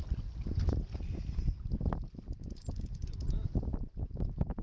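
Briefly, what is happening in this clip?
Wind buffeting the microphone on a boat at sea, a dense low rumble full of short knocks, with boat and water noise underneath.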